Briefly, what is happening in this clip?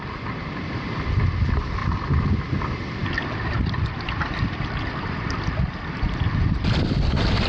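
Wind gusting over the microphone, a low uneven rumble with a few faint ticks.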